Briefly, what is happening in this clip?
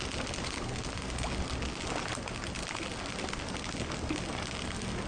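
Cooking oil crackling and spitting on a hot flat iron griddle, a dense run of small pops.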